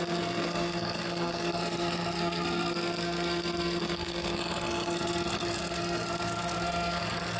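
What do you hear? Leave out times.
Metal-cored wire MIG welding arc from a K-BUG 1200 battery-powered trackless welding carriage, welding inside a steel tank.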